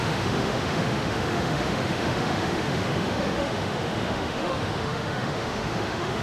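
Small Pacific waves breaking and washing up a sandy beach: a steady rush of surf.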